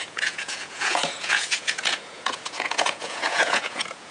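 A cardboard phone box and its foam insert being handled: irregular scraping, rubbing and light taps as the inner cardboard tray is worked loose and lifted out.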